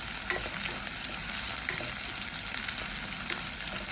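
Sliced shallots and garlic sizzling in hot coconut oil in an earthen clay pot, stirred with a wooden spatula that knocks lightly against the pot a few times.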